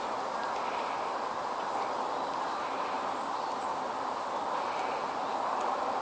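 Steady outdoor woodland ambience: an even, hissy hum with faint chirps that come and go, typical of insects in autumn woods.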